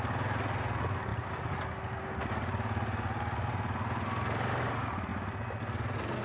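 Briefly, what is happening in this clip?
ATV engine running steadily under load while riding a rough dirt trail.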